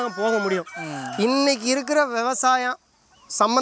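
A large flock of UP-cross country chickens clucking, with a rooster crowing. The sound cuts off about three seconds in.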